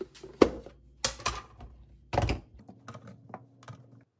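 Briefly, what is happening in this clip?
Plastic grocery packaging crinkling and rustling as it is handled and opened, with scattered clicks.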